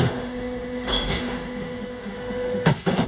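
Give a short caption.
CNY E900 embroidery machine starting up.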